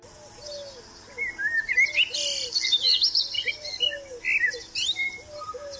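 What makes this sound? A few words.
birds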